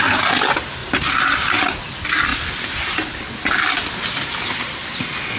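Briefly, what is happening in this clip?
Irregular scraping and knocking, short uneven strokes with sharp clicks among them, as of hands-on work with tools or materials.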